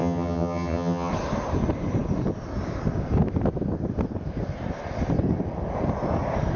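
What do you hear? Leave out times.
Small model turbojet engine of a radio-control jet running on the ground, with a loud rushing exhaust and a thin, very high whine that rises and falls again and again as the throttle is worked while it taxis.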